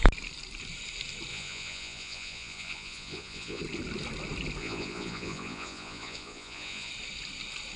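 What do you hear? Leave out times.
Underwater gurgling and bubbling of a scuba diver's exhaled breath, heard through an underwater camera housing.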